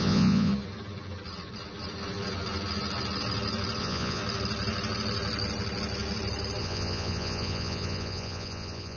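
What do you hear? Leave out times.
Cummins ISBe 6.7 inline-six turbo diesel of an Agrale city bus, heard from inside the cabin, pulling hard with a high turbo whine over the engine note.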